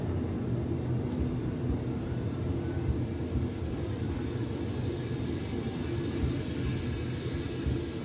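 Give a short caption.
Diesel-hauled passenger train at the platform, its Alsthom diesel-electric locomotive running with a steady low rumble.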